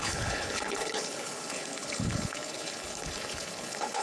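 Hot lobster oil sizzling in a pan, with basil leaves, garlic and butter frying in it and crackling. A sharp click near the end.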